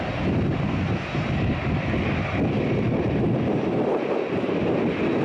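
Jet airliner engines as a plane passes: a loud, steady rush of noise with no clear pitch, its deepest rumble thinning about four seconds in.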